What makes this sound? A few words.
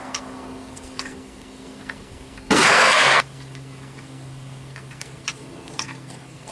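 gunshot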